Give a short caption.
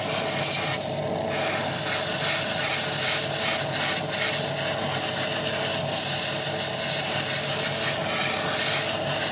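Airbrush spraying paint onto small diecast model car parts, a steady hiss over a steady machine hum.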